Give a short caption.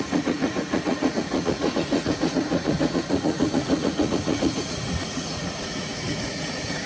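Kerr Stuart 0-6-0 tank steam locomotive working uphill with three coaches, its regular exhaust beats growing steadily louder as it approaches.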